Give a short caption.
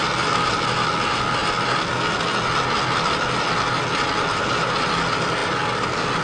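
Handheld craft heat tool running steadily, an even whir with a constant whine, drying freshly coloured ink on paper.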